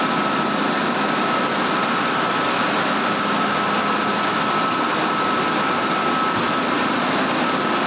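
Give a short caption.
Steam boiler room machinery running, a loud steady mechanical noise with a constant high whine through it.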